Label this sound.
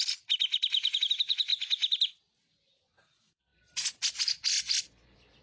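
bulbul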